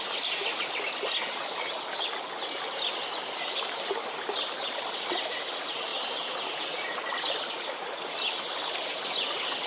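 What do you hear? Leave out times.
Birds chirping rapidly and continuously over a steady hiss of running water, like a nature ambience track.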